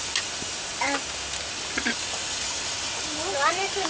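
Brief, high-pitched children's voices murmuring and calling out over a steady background hiss, with a sharp click about a third of a second in.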